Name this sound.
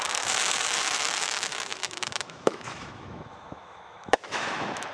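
fireworks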